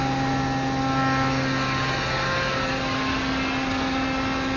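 Motor of a radio-controlled paramotor running at minimum throttle: a faint, steady hum with a few overtones that waver slightly.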